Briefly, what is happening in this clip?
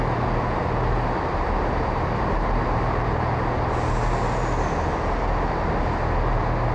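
Diesel trains idling at the buffer stops: a steady engine drone with a low hum.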